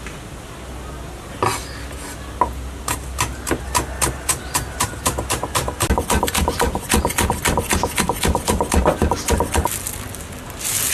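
Cleaver chopping on a round wooden chopping block, mincing red chillies: a few separate knocks, then a fast, even run of strikes, about five a second, for several seconds. A rustling hiss follows near the end.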